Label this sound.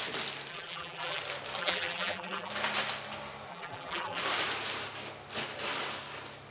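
plastic wrap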